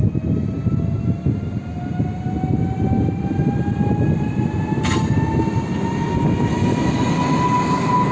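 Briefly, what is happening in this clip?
Newag Impuls 36WEa electric multiple unit pulling away. The whine of its electric traction drive climbs steadily in pitch as it accelerates, over the rumble of the wheels on the rails.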